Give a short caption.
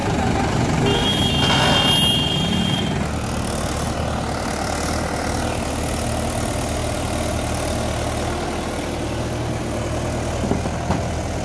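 Mahindra 575 DI tractor's four-cylinder diesel engine running steadily under load as it drags a loaded brick trolley through mud.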